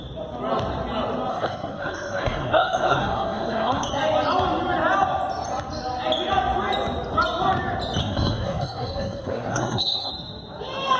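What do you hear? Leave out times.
A basketball bouncing on a hardwood gym floor during play.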